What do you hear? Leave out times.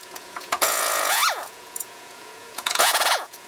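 Hand tools working on an outboard motor's metal parts during teardown.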